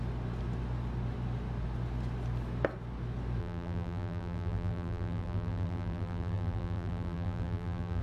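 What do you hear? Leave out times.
Steady low hum with hiss in the background.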